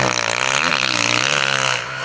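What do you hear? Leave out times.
Enduro motorcycle engines revving hard through sand, the pitch climbing and dropping again and again with throttle and gear changes.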